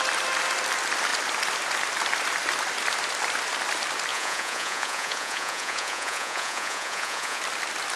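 Large audience applauding steadily, easing off slightly in the second half.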